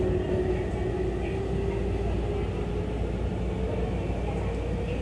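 Tobu 9050 series electric train running, heard inside the carriage: a steady rumble of wheels on rail, with the traction motor whine rising slowly in pitch as the train gathers speed.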